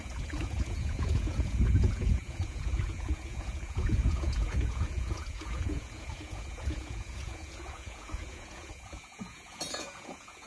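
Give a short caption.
Water running from a pipe and splashing into a plastic tub.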